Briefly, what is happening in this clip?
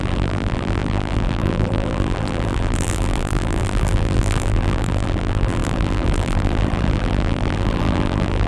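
Steady rush of river water pouring over the rocky, stair-stepped Norden Chute, an even noise with no pauses.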